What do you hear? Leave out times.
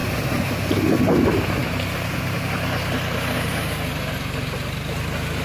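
John Deere tractor's diesel engine running steadily under load, driving a rotavator that churns through wet paddy mud and water.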